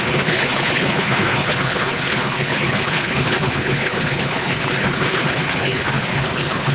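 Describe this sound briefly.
1963 Frigidaire Custom Imperial washer spinning its basket: a steady motor hum with water rushing through the tub.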